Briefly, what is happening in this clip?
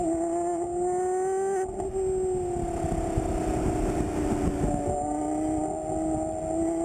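Porsche Carrera GT's V10 engine heard right at the exhaust outlet while driven hard, its pitch climbing and dropping repeatedly with sudden jumps at the gear changes.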